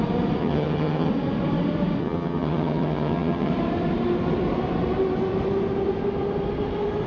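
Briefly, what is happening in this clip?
Moscow metro train accelerating, its traction motors whining in a slow, steady rise in pitch over a loud rumble of running noise.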